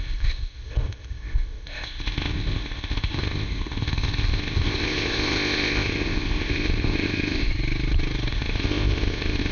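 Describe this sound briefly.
Honda Tornado single-cylinder dirt bike engine revving hard under load as the bike struggles, stuck, on a muddy climb.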